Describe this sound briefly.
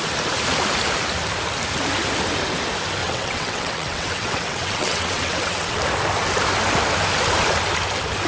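Small sea waves washing in over a flat sandy beach.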